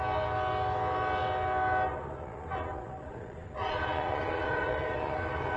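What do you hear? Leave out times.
Diesel locomotive air horn blowing a chord in a long blast, a short blast and another long blast.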